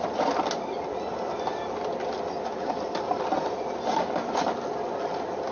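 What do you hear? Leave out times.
A cardboard box being handled, its seals broken and the box turned.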